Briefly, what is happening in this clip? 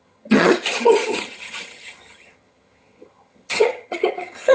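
A young girl's voice.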